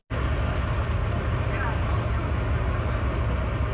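Loud, steady low rumble of a moving vehicle heard from inside the cabin. It starts abruptly just after the beginning and runs on without change.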